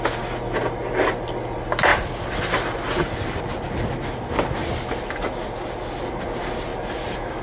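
Hands fitting a battery and wires into a foam RC plane fuselage: light rustling and scattered small clicks, with one sharp click about one and a half seconds in, over a faint steady hum.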